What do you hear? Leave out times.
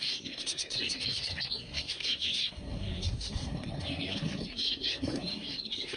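Several domestic canaries singing and chirping at once, a dense, continuous chatter of trills and twitters.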